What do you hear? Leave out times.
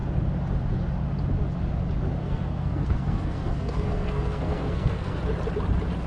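Wind buffeting the microphone over water washing against the rocks, with the steady low drone of a passing fishing boat's engine.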